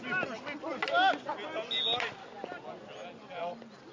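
Players shouting across a shinty pitch during a tackle. Just after two seconds in there is one sharp wooden crack from a shinty stick (caman) striking.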